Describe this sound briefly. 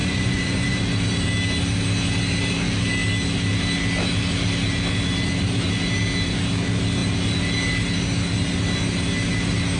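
Steady, unchanging machine drone: a low hum with a thin high whine on top, holding the same pitch and level throughout.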